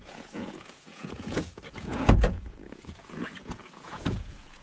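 Knocks and rustling of a person climbing into a car's driver's seat, with a heavy thump a little over two seconds in and lighter knocks around it.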